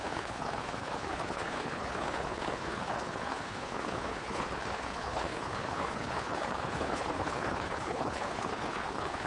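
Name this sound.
rain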